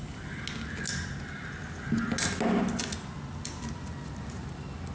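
Plastic clips of a Samsung phone's back frame clicking as the frame is pried off the circuit board: a few light clicks, then a cluster of louder snaps about two and a half seconds in.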